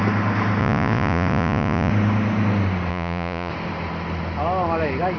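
Boat outboard motor running under way, with the rush of water and air. About three seconds in the engine note drops and quietens as the throttle is eased and the boat slows down.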